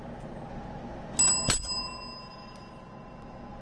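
A small metal bell struck twice in quick succession about one and a half seconds in, then ringing out with a clear high tone that fades over a couple of seconds.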